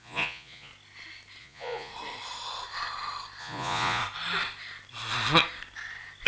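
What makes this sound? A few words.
breathing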